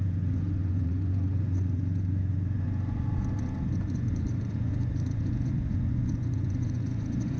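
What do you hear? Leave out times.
An off-road vehicle's engine running as it drives along a gravel track.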